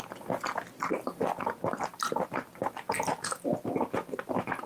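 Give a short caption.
Close-miked wet chewing and slurping of spicy Toowoomba pasta with shrimp in a cream sauce, with small mouth clicks throughout.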